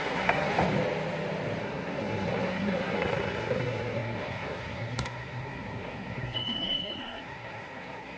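Heavy rain on a flooded street as a light truck and then a motorcycle drive through the water, their engines and tyre splash rising and fading over the rain. Near the end a single sharp click, then a short steady high beep lasting about a second.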